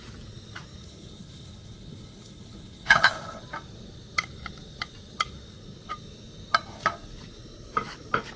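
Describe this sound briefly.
Pots, bowls and metal utensils knocking and clinking irregularly during food preparation.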